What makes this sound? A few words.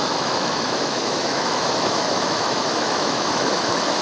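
firework fountain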